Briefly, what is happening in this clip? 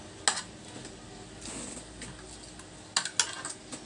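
Spoon and fork clinking and scraping against stainless steel divided meal trays while eating.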